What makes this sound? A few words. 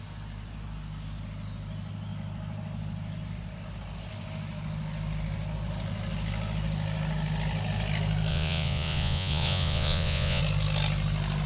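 road vehicle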